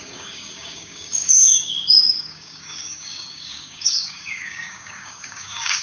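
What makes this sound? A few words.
bird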